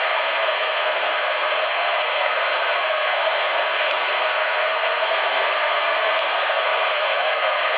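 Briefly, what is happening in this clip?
Steady hiss of band noise from a CRT SS 9900 CB radio's speaker, tuned to 27.555 MHz in upper sideband with no station coming through.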